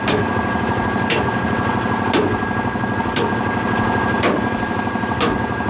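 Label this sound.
sledgehammer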